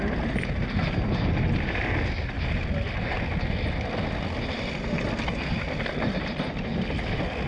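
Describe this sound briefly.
Mountain bike riding fast down a dirt and gravel trail: steady wind rush on the camera microphone over the noise of tyres on loose stones and the bike's rattle.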